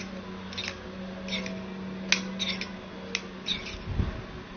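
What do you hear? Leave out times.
Metal spoon clicking and scraping against a bowl of empek-empek in cuko sauce.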